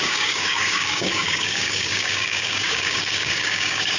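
Hot oil sizzling steadily in a kadai with garam masala frying in it, with two strokes of a steel ladle against the pan in the first second or so.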